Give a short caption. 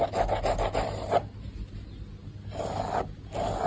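Mechanical pencil with 2B lead scratching across sketchbook paper in short, rapid hatching strokes. Faint.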